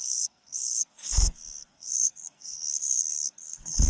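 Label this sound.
nestlings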